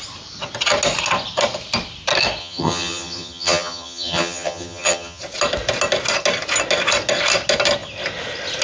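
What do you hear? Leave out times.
Spanner work on metal nuts.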